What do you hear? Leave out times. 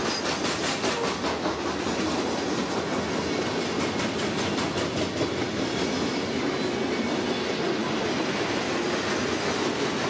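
Freight train of covered hoppers and boxcars rolling past, a steady rumble with the rapid clicking of steel wheels over the rails.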